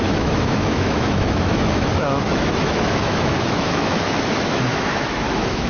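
Ocean surf surging into a sea cave and washing over rocks and sand, a loud steady rush of water.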